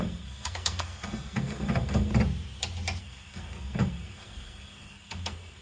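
Irregular light clicks and taps, like keystrokes, over a low steady hum. A short beep sounds right at the start.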